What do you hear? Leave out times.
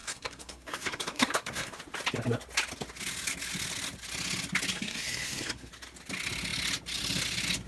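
Hands working on a kids' mountain bike's rear V-brake and cable: scattered small metal clicks and rattles.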